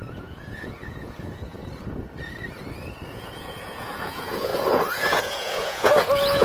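Brushless electric motor of an ARRMA Outcast 4S RC truck whining as it is driven over rough dirt. The whine is faint and rises in pitch at first, then grows louder with sweeping changes in pitch in the last couple of seconds as the truck comes close and jumps.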